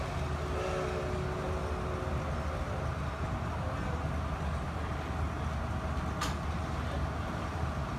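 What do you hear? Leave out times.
Steam-powered sawmill running steadily: a constant low machinery rumble.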